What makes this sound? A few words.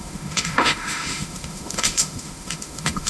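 clicks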